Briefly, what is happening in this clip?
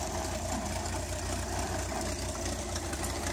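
1937 Allis-Chalmers WC tractor's four-cylinder engine running steadily under load, driving a flat belt to a 1918 Letz burr grinder that is cracking corn.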